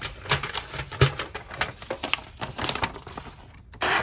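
A sheet of paper rustling and crinkling as it is handled for a paper-slicing test, mixed with a series of sharp clicks and taps from picking up and opening a small folding knife. The loudest click comes about a second in.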